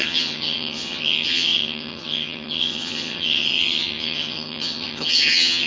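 Budgerigar chirping and warbling in quick, near-continuous runs, over a steady low hum.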